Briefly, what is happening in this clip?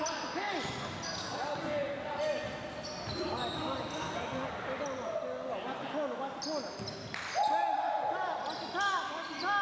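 Indoor basketball game on a hardwood court: a ball bouncing, sneakers squeaking and players calling out, all echoing in a large gym.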